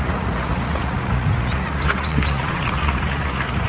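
A small songbird singing faintly: a few short, high chirps about halfway through, over a low rumbling background.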